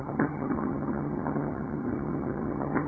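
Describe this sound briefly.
Model train freight cars rolling along the track, slowed down.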